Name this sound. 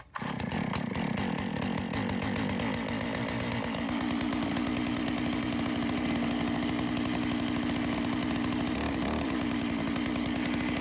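chainsaw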